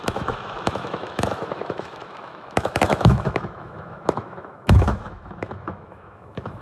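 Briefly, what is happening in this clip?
Fireworks going off.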